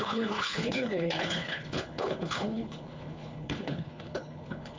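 A spatula scraping and clinking against a skillet as cooked, browned ground sausage is stirred, with a bowl set down on the counter. Irregular clicks and scrapes throughout.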